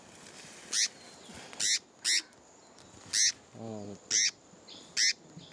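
A small bird giving six short, high, sharp calls, roughly one a second. The bird is one that has fallen from its nest, as the host supposes, and it is calling while being rescued.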